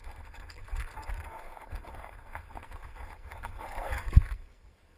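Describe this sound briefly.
Mountain bike ridden over a snowy, leaf-strewn trail: tyres crunching through snow and leaves.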